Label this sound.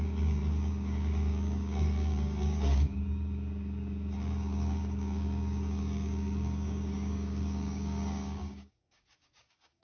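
rotary tool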